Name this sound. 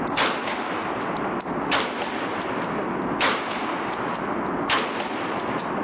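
shotgun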